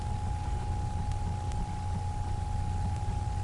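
Room noise: a steady low rumble with a faint constant high tone, swelling louder for about a second near the end.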